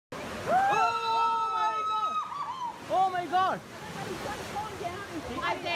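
People's voices shouting and screaming in alarm over a steady rush of water, with one long, high held cry about a second in and sharp rising-and-falling cries near the middle and the end.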